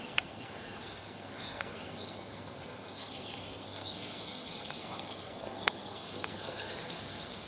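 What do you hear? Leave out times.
Forest ambience with small birds chirping and singing in short phrases.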